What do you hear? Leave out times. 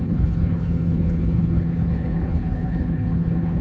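Airbus A321 jet engines at takeoff and climb power, heard from inside the passenger cabin: a loud, steady drone with a deep hum and several steady whining tones.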